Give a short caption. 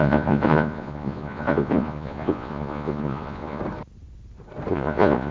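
A heavy vintage road vehicle running, giving a dense rumbling clatter.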